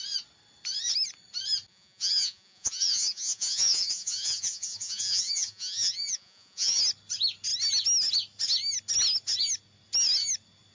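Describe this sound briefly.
Sunbird lure calls: kolibri ninja (van Hasselt's sunbird) in its busy 'ribut' chattering, mixed with sogon calls, a continuous stream of rapid, high, sharp chirps and trills with only brief breaks.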